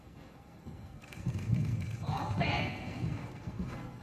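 A horse cantering on the sand footing of an indoor arena, its dull hoofbeats growing louder from about a second in, with a brief voice in the middle.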